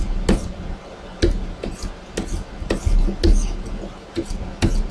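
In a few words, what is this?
stylus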